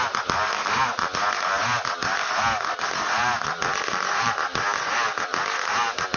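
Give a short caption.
Engine-driven homemade saw rig running under load as it cuts ulin (Bornean ironwood), its pitch wavering up and down and its loudness dipping briefly again and again.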